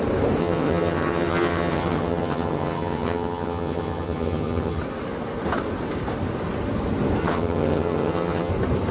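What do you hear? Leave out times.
Small electric go-karts driving on a smooth concrete track: a steady motor hum and tyre rumble, broken by a few sharp knocks.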